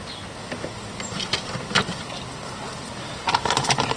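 A single sharp click about two seconds in, then a quick cluster of small clicks and rattles near the end: a flat screwdriver twisting out the plastic plug fasteners of a car's footwell trim panel.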